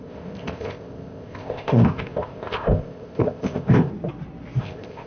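Scattered light knocks and clunks, about half a dozen over a few seconds, as a countertop appliance with a clear plastic jar is shifted and set in place on top of a rolling cart.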